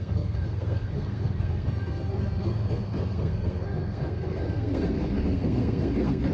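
Several diesel freight locomotives of a Canadian National train passing close by: the engines' steady low drone and the rumble of wheels on the rails, a little louder from about five seconds in as the next unit draws level.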